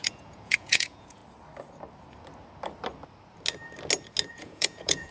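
Ratcheting PEX tubing cutter clicking as its handles are squeezed to cut through half-inch PEX tubing: a few scattered clicks, then a quick run of clicks over the last two seconds.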